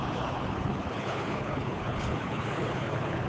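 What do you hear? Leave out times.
Outdoor noise at a burning overturned semi truck: a steady rushing hiss throughout.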